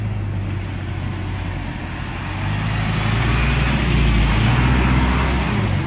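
A heavy motor vehicle's engine running with a steady low hum, joined by a rushing noise that grows louder over the second half.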